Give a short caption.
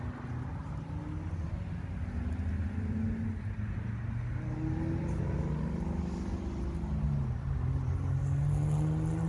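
A car engine accelerating, its pitch climbing and dipping several times.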